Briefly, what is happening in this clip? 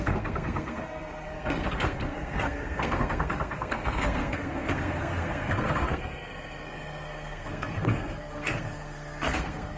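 Peterbilt 520 garbage truck with a McNeilus ZR automated side-loader arm at work.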